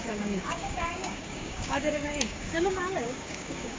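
Indistinct voices of people talking, quieter than the nearby talk, with a few light clicks.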